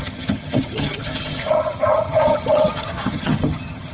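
A dog whining: a short rising whine about a second in, then a longer broken whine of several high notes. A couple of knocks follow near the end.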